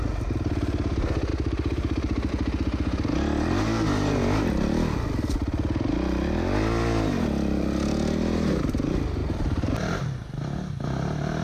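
Dirt bike engine running close up, revved twice about three and a half and six and a half seconds in, its pitch rising and falling each time, with a few knocks near the end.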